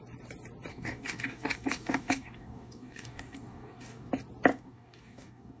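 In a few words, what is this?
spoon stirring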